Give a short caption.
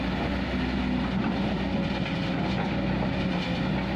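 Kobelco SK200 crawler excavator's diesel engine running steadily at working speed, with the rattle of the machine working and moving on its tracks.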